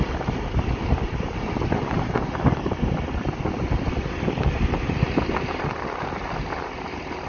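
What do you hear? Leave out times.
Rumble and wind noise from a moving vehicle, with wind buffeting the microphone.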